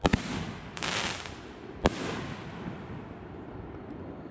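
5-inch canister firework shells firing and bursting in the air. Two sharp bangs come close together, then a short hiss, then another bang about one and a half seconds in, followed by a long rolling echo.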